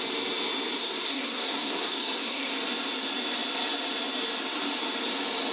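RC model jet turbine idling steadily at about 35,000 rpm: an even rushing hiss with a thin, steady high whine above it.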